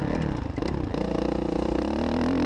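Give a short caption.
Kawasaki KX450F's single-cylinder four-stroke engine revving up and falling back again and again as the dirt bike is ridden hard round a motocross track.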